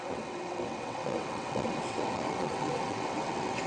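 Raise3D N1 3D printer printing at its maximum speed: its stepper motors whine and buzz in a mix of steady and shifting tones as the print head darts back and forth over the part.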